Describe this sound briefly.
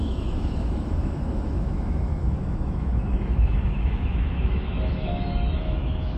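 Steady outdoor night ambience with a low rumble.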